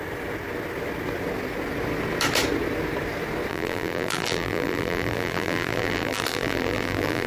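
Small battery-powered table fan running with a steady hum, its push-button switch clicked three times, about two seconds apart, each press a quick double click.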